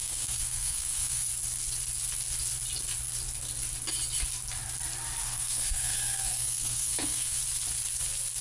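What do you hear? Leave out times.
Chopped ginger sizzling in oil in a carbon steel wok, with a metal spatula scraping and clinking against the pan as it is stirred.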